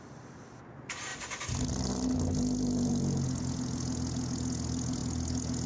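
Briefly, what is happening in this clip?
2011 Ford Mustang's 3.7 L V6 exhaust, through a BBK X-pipe with no catalytic converters.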